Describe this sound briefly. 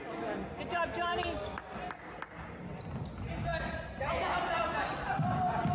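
Volleyball rally in a large gym with a hardwood floor: the ball served and struck again and again, sneakers squeaking on the floor, and players' voices calling out.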